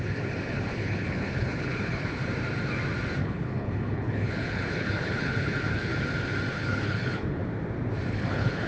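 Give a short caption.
Chevrolet Cruze running on the rollers of an end-of-line test booth, a steady noise of the car and the spinning rollers.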